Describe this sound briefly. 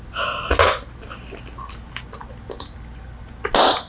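Bubble gum being chewed close to the microphone.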